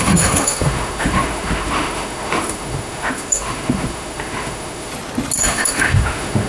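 A standard poodle puppy and an adult standard poodle play-wrestling: faint dog whimpers and scuffling, with scattered clicks from their claws on the wooden floor and a brief burst of clicking and jingling about five and a half seconds in.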